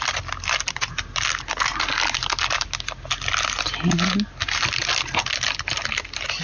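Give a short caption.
Small plastic zip-top bags of beads rustling and crinkling as they are picked up and sorted by hand, with many small clicks.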